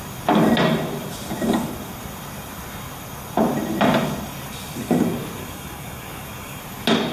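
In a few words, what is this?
knocking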